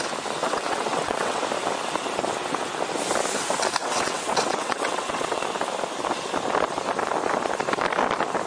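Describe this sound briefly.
Steady wind and road noise picked up while riding a bicycle through traffic.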